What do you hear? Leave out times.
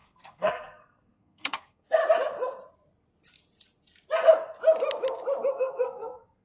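A dog barking and whining, with short barks early on giving way to long wavering bouts, mixed with scattered sharp clicks and knocks.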